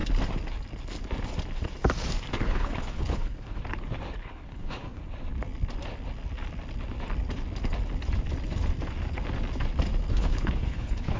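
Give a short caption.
Downhill mountain bike running fast over a dirt singletrack: tyres rumbling over dirt and rocks, and the bike clattering with sharp knocks over bumps. Heavy wind rumble on the microphone throughout.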